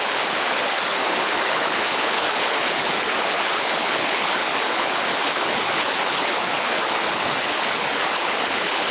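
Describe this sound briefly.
Steady rain falling: an even hiss with no single drops or thunder standing out.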